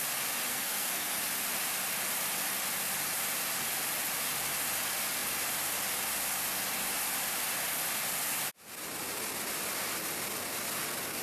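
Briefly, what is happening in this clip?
Dive boat under way at speed on open sea: a steady engine drone beneath loud wind and rushing water noise.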